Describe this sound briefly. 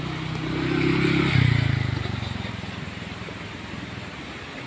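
Two motor scooters passing close by one after the other, each engine swelling as it comes near and fading as it goes.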